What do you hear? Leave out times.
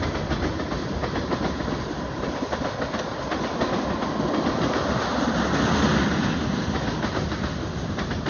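A CN freight train's tank cars and gondolas rolling past: steel wheels rumbling steadily on the rails, with clacking from the wheels, swelling and easing slightly as the cars go by.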